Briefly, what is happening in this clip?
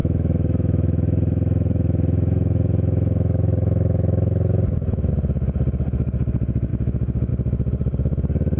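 Kawasaki Ninja 650R's parallel-twin engine running at low riding speed.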